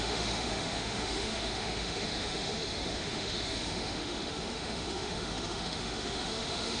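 Aircraft engine noise heard as a steady, even hiss and rumble, swelling slightly near the start and again near the end.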